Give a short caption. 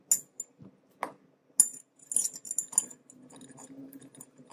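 Small steel shotgun parts clinking and clicking against each other as they are worked apart by hand.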